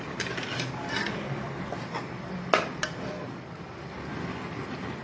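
Metal ladle knocking and scraping in a wide metal pan of heating ghee: a few light clinks and one sharper clink near the middle, over a steady low hum.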